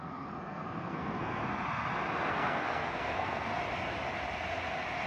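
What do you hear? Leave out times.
Regional train of n-Wagen (Silberling) coaches passing at speed.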